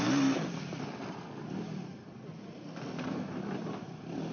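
Motorcycle engine revving, loudest just under half a second in, then running at lower revs with uneven swells.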